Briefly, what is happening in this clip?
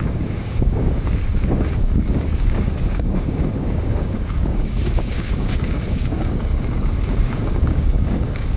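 Steady low rumble of a car driving along a rough dirt road, heard from inside the cabin: tyre, road and engine noise with an occasional small knock.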